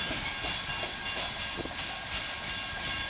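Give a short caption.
Coal train's hopper cars rolling past, wheels clattering over the rail joints.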